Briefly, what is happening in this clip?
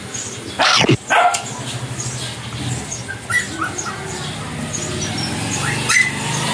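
Close-up eating sounds of fried pork leg being bitten and chewed, with sharp crunching snaps as the loudest events.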